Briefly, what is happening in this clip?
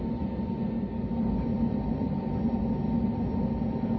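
Airbus A320neo cabin noise while taxiing.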